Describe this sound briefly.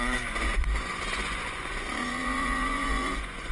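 Kawasaki KX65 two-stroke dirt bike engine with an aftermarket Pro Circuit expansion pipe and silencer, revving up and down again and again as the throttle is opened and closed.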